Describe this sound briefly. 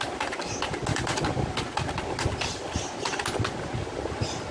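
Gigabyte computer keyboard typed on fast with both hands: a dense, irregular clatter of key clicks.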